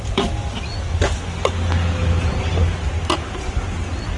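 Metal serving spoon knocking against the rim of a metal cooking pot and a ceramic plate while cooked rice is dished out: four sharp clinks, the loudest about one and a half seconds in, ringing briefly.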